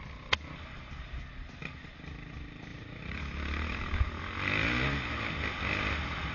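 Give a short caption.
Husqvarna enduro motorcycle engine revving and easing off as it is ridden over a dirt trail, heard from an onboard camera.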